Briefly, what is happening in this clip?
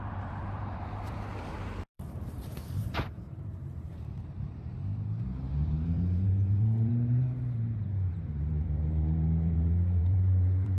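Road traffic on a busy multi-lane road: a steady hiss of passing cars, broken by a brief dropout and a single knock.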